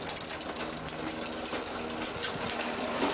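Hard plastic wheels of a ride-on toy trike rolling over a concrete driveway: a steady grinding rumble.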